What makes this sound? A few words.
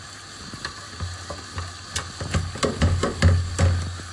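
running tap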